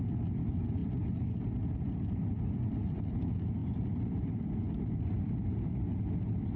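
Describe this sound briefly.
Airbus A320's landing rollout heard from inside the cabin: a loud, steady roar of the engines and the rumble of the wheels on the runway as the airliner slows with its spoilers raised.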